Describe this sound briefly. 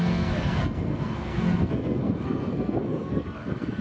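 Indistinct voices that no words can be made out of, over a steady low rumble: general showground background noise.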